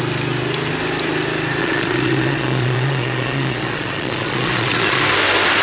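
A steady low machine hum, with a rushing noise that swells near the end.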